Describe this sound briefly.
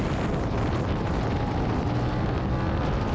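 Suzuki SV650's 645 cc V-twin engine running hard at track speed, its note rising and falling with the throttle, under a heavy rush of wind noise on the microphone.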